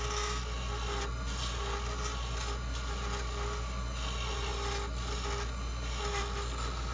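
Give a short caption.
Wood lathe spinning a bloodwood pen blank while a hand-held turning tool cuts it: a rasping scrape of the tool on the wood that comes and goes with each pass, over a steady low hum of the running machine.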